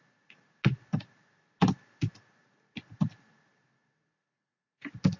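Computer keyboard being typed on: sharp key clicks in quick pairs and small groups separated by short pauses, as a short formula is entered.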